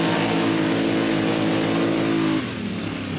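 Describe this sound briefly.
ATV (quad) engine under race throttle.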